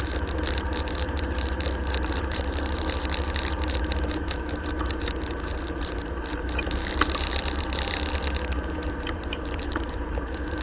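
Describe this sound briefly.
Motorcycle engine running steadily at a slow cruise, with wind rumbling on the bike-mounted camera's microphone.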